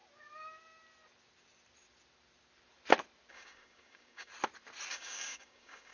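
A cat meows once, briefly. Then a small paracord-wrapped knife is set down on paper with a sharp knock, followed by a lighter click and a short rustle of paper.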